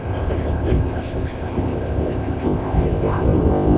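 Interior running sound of a Keikyu 1000 series stainless-steel EMU in a subway tunnel, heard inside the car: low rumble and wheel-on-rail noise with the drive of its full-SiC VVVF inverter, growing steadily louder.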